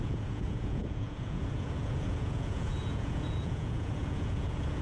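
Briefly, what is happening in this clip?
Steady low rumble of idling diesel truck engines at a fuel island.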